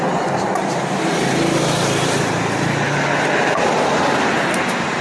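A motor running steadily, with two brief clicks about three seconds apart.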